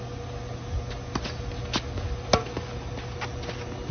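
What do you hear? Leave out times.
Tennis rally.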